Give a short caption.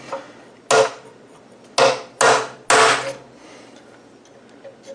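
A hammer striking a steel punch set against the rusted muffler lock nut on a Briggs & Stratton Model 8 engine, about fifteen sharp metallic blows, mostly in quick runs of two or three, each with a short ring. The nut is seized tight and not turning.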